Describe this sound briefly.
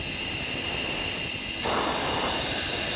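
F-16 cockpit noise on final approach to landing: the jet engine and airflow make a steady hiss with a constant high tone.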